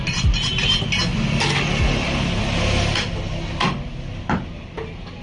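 Butcher's knife working a slab of beef on a wooden chopping block: irregular sharp knocks and scrapes of the blade against the block, about half a dozen, over a steady low rumble.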